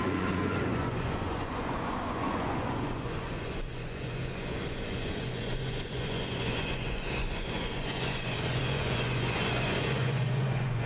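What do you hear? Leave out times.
Diesel farm tractors, New Holland among them, driving past one after another on a tarmac road: steady deep engine drone with tyre and road noise.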